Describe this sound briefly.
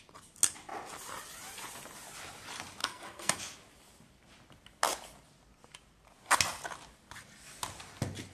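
Irregular clicks, knocks and rustling from mosquito-net frame profiles and pleated net mesh being handled on a work table.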